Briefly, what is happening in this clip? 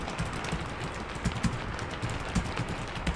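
Computer keyboard typing from an added ambience track: a continuous run of irregular key clicks over a steady hiss of rain.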